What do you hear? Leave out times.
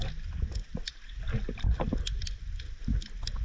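Shallow surf heard through an underwater camera: a low rumbling of water surge with many small scattered clicks.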